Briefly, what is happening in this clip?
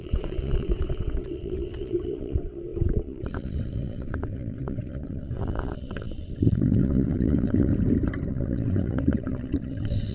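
Scuba diver breathing through a regulator underwater.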